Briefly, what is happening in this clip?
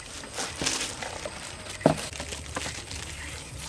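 Gloved hands tossing and mixing sliced banana flower, shallots and chopped chili in a stainless steel bowl: wet rustling and squishing, with a few sharp knocks against the metal.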